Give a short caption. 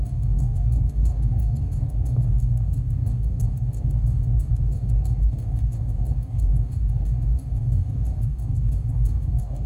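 Vintage Gruen Precision 17-jewel mechanical watch movement (Uhrwerke FE 140-2) running with its caseback off, giving a faint, rapid, even ticking. A low rumble from the hand-held recording lies underneath.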